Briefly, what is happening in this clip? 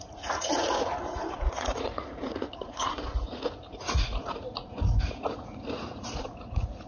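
Soft, crisp crunching and chewing of deep-fried onion rings, a run of irregular crunches close to the microphone.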